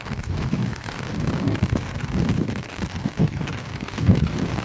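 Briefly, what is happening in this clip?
Rain falling steadily onto floodwater covering a street, an even hiss.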